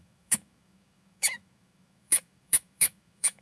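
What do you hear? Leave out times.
Russian dwarf hamsters squeaking as they play-fight.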